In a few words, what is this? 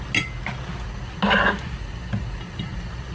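cutlery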